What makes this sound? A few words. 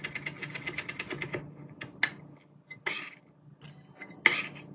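knife chopping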